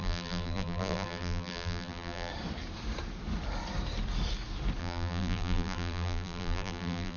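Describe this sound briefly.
Wind and road rumble on the microphone of a camera riding on a moving road bicycle.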